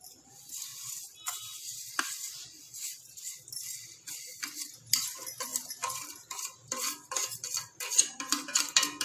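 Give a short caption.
Steel utensils clinking and scraping: a spoon scrapes vermicelli off a steel plate into a steel pot of milk and a steel ladle stirs and taps against the pot, in many short clicks.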